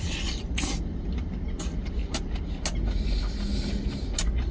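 Close-up mukbang eating sounds: wet chewing, with mouth clicks and smacks, of a mouthful of fried egg and stir-fried kimchi. Underneath is a low, steady rumble.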